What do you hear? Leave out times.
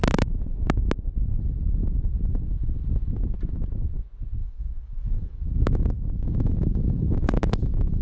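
Strong wind buffeting the microphone, a loud rumble throughout.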